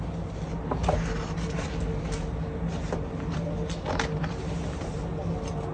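Pages of a hardcover cookbook being turned and pressed flat by hand: a few soft paper rustles over a steady low hum.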